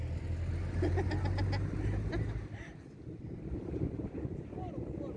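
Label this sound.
wind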